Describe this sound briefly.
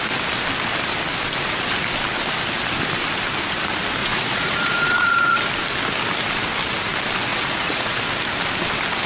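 Steady rain falling, an even hiss dotted with small drop ticks.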